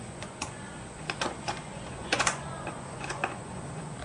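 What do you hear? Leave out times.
Scattered light clicks and taps of a T-handle hex key and plastic bodywork as a 5 mm bolt is fitted at the bottom of a motorcycle's radiator side panel, coming in small clusters.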